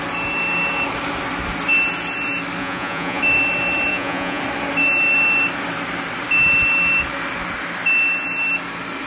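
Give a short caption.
Everlast TIG torch water cooler running.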